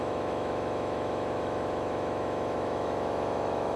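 A machine running with a steady, even hum.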